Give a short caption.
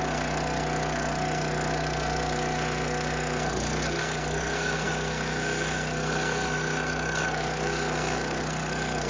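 Log splitter engine running steadily, its pitch dipping briefly several times while the hydraulic ram works through red oak and maple logs, with a few sharp cracks of the wood splitting.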